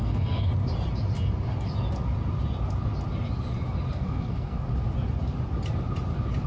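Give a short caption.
Steady low rumble of a Shinkansen bullet train heard from inside the passenger cabin.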